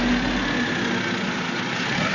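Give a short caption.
Maruti Suzuki Alto's three-cylinder petrol engine idling steadily, running after its clutch plate has been replaced.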